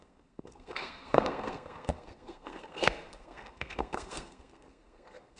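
Packaging being handled as a boxed casserole is opened: scattered knocks and clicks with bursts of rustling.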